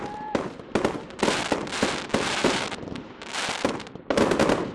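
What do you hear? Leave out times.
Fireworks display: aerial shells bursting in quick succession.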